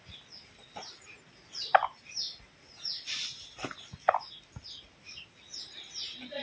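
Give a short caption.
Serama bantam hens clucking.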